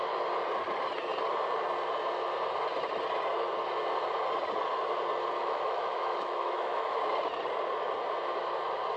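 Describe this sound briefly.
iRobot Roomba 885 robot vacuum running: the steady whirr of its vacuum motor and brush roll.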